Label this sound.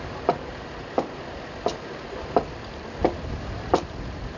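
adze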